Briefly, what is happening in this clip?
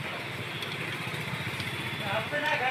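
Steady low rumbling background noise.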